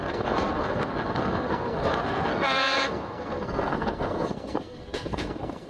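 Passenger train running, with wind rushing past the microphone held out of the carriage window, and a short horn blast from the locomotive about three seconds in.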